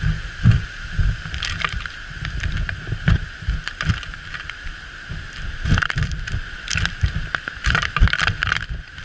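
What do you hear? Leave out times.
Uneven low rumbling inside a cruise ship's aft dining room as the ship pitches through a heavy storm sea, with frequent knocks and rattles.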